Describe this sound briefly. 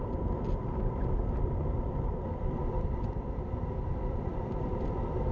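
Wind rush and tyre-on-tarmac noise on an action camera riding on a road bike at speed.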